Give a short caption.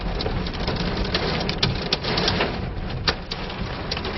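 Hail and rain pelting a car's roof and windscreen, heard from inside the car: a dense, steady clatter of countless small hits.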